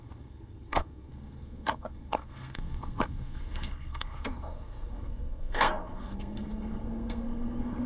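A run of sharp clicks as a mains plug is pushed into a power strip and switched on, the loudest about half a second in and midway. About five and a half seconds in, a low electrical hum sets in and slowly rises in pitch as the rack of video equipment powers up.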